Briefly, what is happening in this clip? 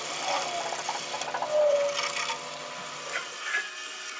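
A hand rubbing over a wooden knife handle in soft, irregular strokes, with a few faint squeaks and clicks.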